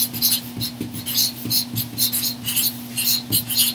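Marker pen squeaking and scratching across chart paper on a wall in quick short strokes while words are written out.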